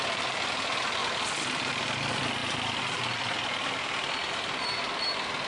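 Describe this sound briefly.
Engine of a motor vehicle running steadily close by, a low hum with road noise.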